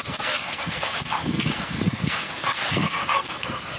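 Boxer dog panting in short, uneven bursts of breath.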